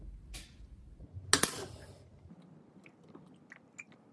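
A single sharp metallic clink, as of a metal teaspoon, about one and a half seconds in, among faint mouth sounds and small clicks as a spoonful of dry powder is taken and eaten.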